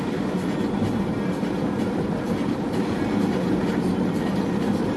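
Steady road and engine noise inside a moving car's cabin: a constant low drone with tyre rumble.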